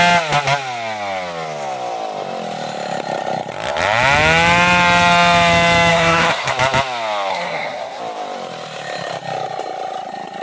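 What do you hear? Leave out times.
Stihl two-stroke chainsaw idling.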